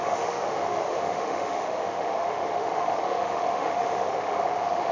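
Cabin running noise of a Taichung Metro Green Line train car under way between stations: a steady rumble and rush with a constant mid-pitched drone.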